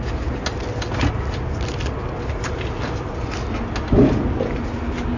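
Steady low rumble of an idling semi-truck diesel engine, with scattered clicks and one louder thud about four seconds in as the cab door is swung shut.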